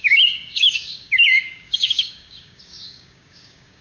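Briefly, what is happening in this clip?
American robin singing.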